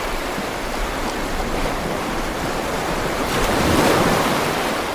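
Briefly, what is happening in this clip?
Ocean waves washing in.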